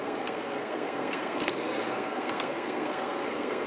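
Steady room noise with a few faint, scattered clicks.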